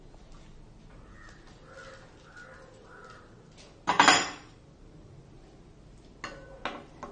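A small steel bowl being handled over a plate as sev is sprinkled by hand, with a few short clinks of the steel near the end. About three and a half seconds in comes a single loud, harsh sound lasting about half a second.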